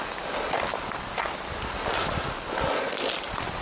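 Footsteps of a person walking over gravel and grass: irregular crunching steps, the loudest about three-quarters of a second in.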